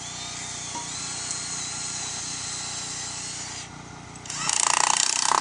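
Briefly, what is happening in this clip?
Corded electric drill boring pilot holes into a pressure-treated wooden stair frame for lag bolts.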